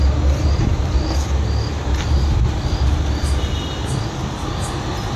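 Cricket chirping steadily at about two chirps a second, with a low rumble underneath.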